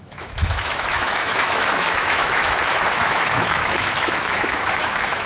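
Audience applauding, starting just under half a second in and keeping up steadily.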